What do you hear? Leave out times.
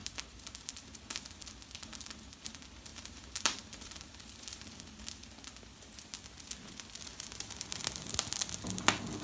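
Wood fire of fir branches and needles burning in a metal fire basket, crackling with sharp pops and a hiss.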